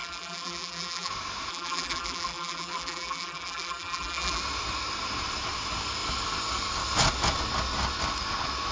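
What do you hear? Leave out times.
Lance Havana Classic 125 scooter's small single-cylinder engine and drive whining as it pulls away from a stop, the note rising and getting louder as it gathers speed, with wind rumbling on the microphone.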